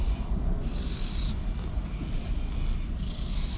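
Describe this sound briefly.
Domestic cat purring while being stroked.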